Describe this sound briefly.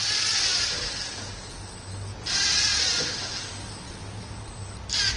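Small electric gear motors of a hobby can-fetching robot whirring in short bursts.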